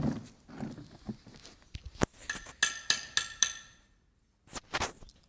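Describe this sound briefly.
Metal hand tools clinking and tapping on a cast-iron tractor gearbox cover, in two quick runs of sharp, ringing strikes with a short pause between them. The cover is being worked on to refit the spring-loaded detent balls for the gears.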